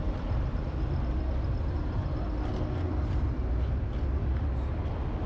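City street traffic, a steady low rumble of passing vehicles.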